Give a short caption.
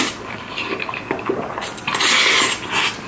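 A person slurping and chewing mouthfuls of Filipino sweet spaghetti.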